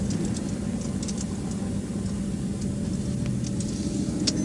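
A vehicle engine idling with a steady low hum under the noise of highway traffic going by, with scattered light clicks.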